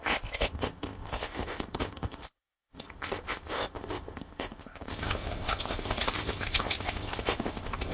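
Eating sounds of ice cream bars with a hard chocolate coating being bitten and chewed, as in an eating ASMR: a dense run of crisp crackles and crunches, broken by a short silence about two and a half seconds in.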